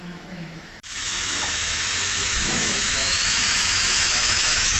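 Steam hissing steadily from a small steam locomotive. The loud hiss starts abruptly about a second in and slowly grows louder.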